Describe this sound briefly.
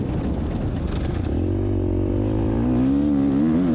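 Husqvarna motocross bike's engine heard from on board, revving up and dropping back again and again as the throttle is opened and shut.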